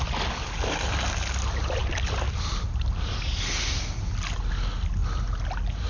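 A magnet-fishing rope being hauled in by hand through the water, with water sloshing and lapping around it and a steady low wind rumble on the microphone. A brief sharp sound comes right at the start.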